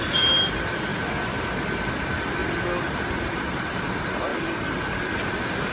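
Steady whirring hum of the electric blower fans that keep inflatable Christmas decorations inflated, with a faint high whine held throughout.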